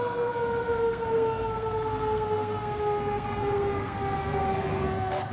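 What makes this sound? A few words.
siren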